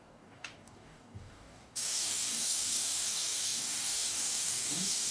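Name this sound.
spray can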